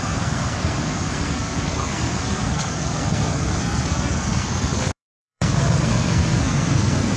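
Wind rumbling and buffeting on the camera's microphone, a steady low noise with no animal calls. The sound drops out completely for about half a second a little over four and a half seconds in, at an edit cut.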